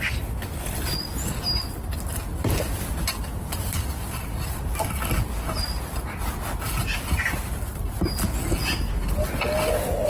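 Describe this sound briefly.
Compost being dug and scraped out of the bottom hatch of a plastic compost bin by gloved hands and a hand tool, with a few sharp knocks. Behind it a pigeon coos in repeated phrases and small birds chirp.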